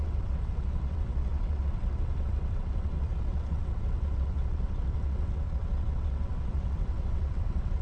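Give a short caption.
Heavy-haul semi truck's diesel engine running steadily while hauling an oversize load.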